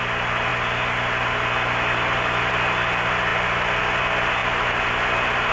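Steady hiss with a low hum from the open air-to-ground radio voice link, with the hiss cut off sharply above the voice band.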